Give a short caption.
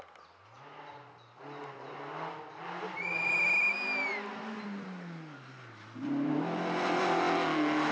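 Opel Kadett GSi rally car's engine revving hard, its pitch climbing and dropping through gear changes as the car drives flat out past the camera several times.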